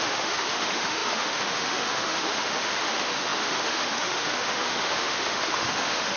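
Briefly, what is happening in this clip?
A shallow creek rushing over rocks in small rapids, a steady, loud rush of water heard close to the surface.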